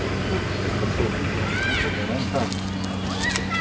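Outdoor ambience of indistinct, distant voices over a steady low hum, with a few short high chirps about two seconds in and again near the end.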